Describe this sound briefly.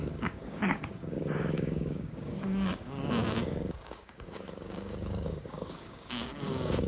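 A domestic cat purring close up while being stroked.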